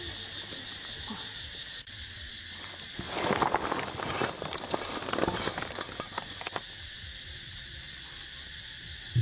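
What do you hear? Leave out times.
Steady, high chorus of insects trilling.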